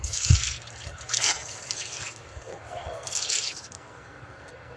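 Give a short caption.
Aluminium foil crinkling and a knife scraping and cutting through a grilled beaver tail, in irregular bursts with pauses between them.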